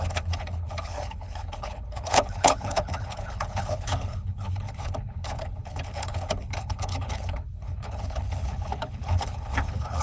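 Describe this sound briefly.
Handling noise from work on a car's dashboard: scattered clicks, knocks and rustling of hands on plastic parts and a loose microphone.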